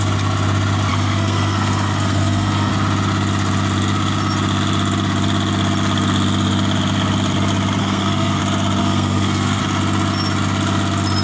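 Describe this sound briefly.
Crawler bulldozer's diesel engine running steadily under load as the dozer pushes brush and small trees with its blade.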